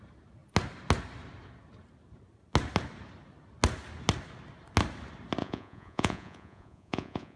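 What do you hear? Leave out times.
Aerial fireworks shells bursting.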